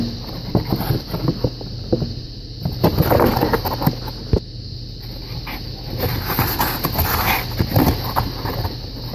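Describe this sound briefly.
Handling noises from a molded-pulp cardboard egg carton being opened, reached into and moved about: irregular scraping, rustling and light knocks.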